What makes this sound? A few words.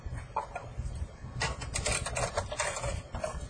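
craft materials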